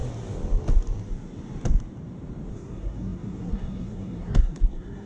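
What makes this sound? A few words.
climbing spikes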